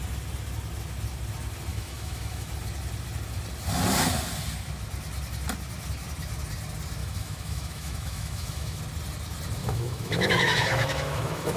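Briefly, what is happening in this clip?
Two drag-racing cars idling with a deep rumble and blipping the throttle at the line.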